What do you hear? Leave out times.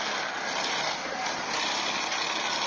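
Several car engines running and passing, a steady rough mix of engine and road noise.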